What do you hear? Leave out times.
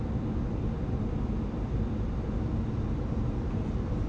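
Steady flight-deck noise of a Boeing 737-800 in flight: an even rush of airflow over the cockpit with a low hum.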